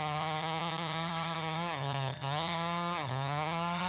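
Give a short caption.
Chinese-made chainsaw cutting through mahogany wood under full throttle, its engine note sagging again and again as the chain loads up in the cut and rising back as it clears.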